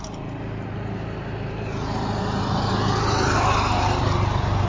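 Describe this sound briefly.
A motor vehicle passing on the road below the cliff.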